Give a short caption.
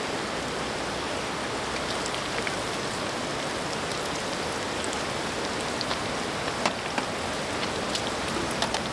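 Pork intestines and pork belly sizzling on a griddle pan over a camp burner: a steady sizzle with a few sharp pops now and then.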